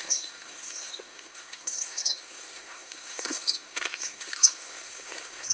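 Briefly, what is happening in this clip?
African wild dog pups scuffling and rolling in dry leaf litter and grass, with irregular rustles and small knocks. Short high chirps come and go throughout.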